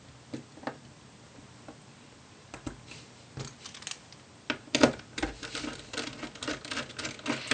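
Light clicks and taps of small plastic and metal parts handled on a motherboard while a CPU is seated in its AM4 socket and a screwdriver takes out the stock socket retention bracket. A few scattered clicks at first, then a busy run of clicks and rattles through the second half.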